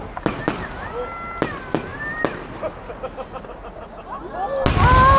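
A firework shell going up: several sharp small pops from its rising effects in the first two and a half seconds. Then, near the end, the loud bang of the size 8 (9.6-inch) chrysanthemum shell bursting, followed by a long low rumble.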